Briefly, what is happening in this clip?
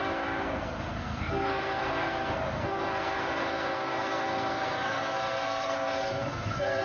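Nathan K5HL five-chime air horn on a CSX ES44AH locomotive sounding a series of long and short blasts for a grade crossing as the train approaches.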